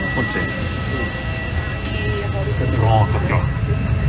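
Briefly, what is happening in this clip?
Cabin of a parked Airbus A321.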